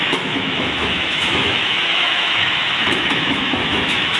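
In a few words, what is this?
punching machine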